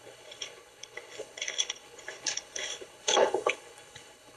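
Cutters working the insulation off a thick soldered 8-gauge wire in a series of small clicks and crunches, followed just under three and a half seconds in by a single loud knock, a tool set down on the wooden bench.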